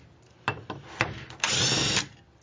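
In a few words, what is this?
cordless drill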